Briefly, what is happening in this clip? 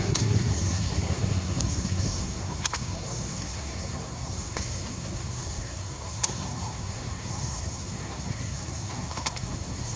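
Forest ambience.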